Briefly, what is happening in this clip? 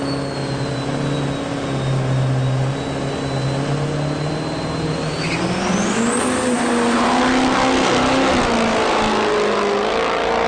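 Turbocharged diesel drag-racing trucks running hard.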